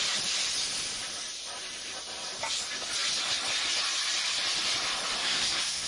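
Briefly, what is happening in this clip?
Compressed-air blow gun hissing steadily as it blasts caked dirt out of a car radiator's fins, dipping briefly now and then as the nozzle moves.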